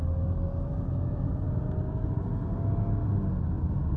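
Steady low rumble of a car on the road, with a faint single tone slowly rising in pitch over the first three seconds or so.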